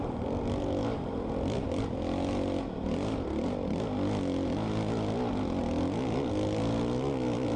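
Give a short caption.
Dirt bike engines revving hard in rising and falling surges as the bikes are ridden through deep mud.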